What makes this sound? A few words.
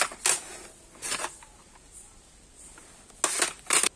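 cassette case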